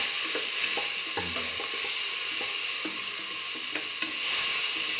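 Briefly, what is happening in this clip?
Diced chayote sizzling steadily as it fries in a steel pan, with scattered light ticks from the stirring spoon against the pan.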